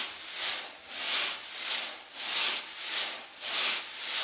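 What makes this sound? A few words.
seed treatment drum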